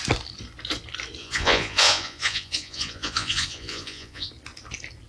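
Wet eating sounds from snow crab legs in sauce: meat being sucked out of the shells and chewed, heard as a run of small wet clicks and smacks, with a louder one about two seconds in.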